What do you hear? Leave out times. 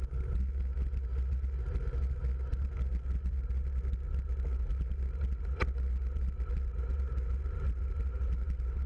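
Wind rushing over a handlebar-mounted camera's microphone, with the steady rumble of a road bike's tyres on rough asphalt.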